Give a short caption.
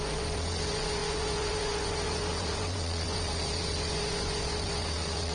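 Electric RC helicopter (Align T-Rex 550) in flight, heard from a camera mounted on the airframe: a steady motor and gear whine over the low buzz of the spinning rotor, the low part swelling and easing slightly as it manoeuvres.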